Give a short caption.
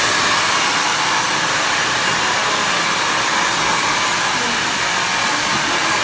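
Hand-held hair dryer blowing steadily while hair set with sea salt spray is blow-dried for volume and texture.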